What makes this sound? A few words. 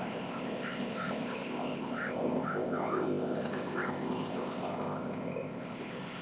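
voices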